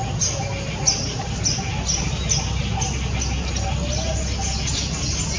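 A bird's short, high chirps repeated about twice a second over a steady low background rumble.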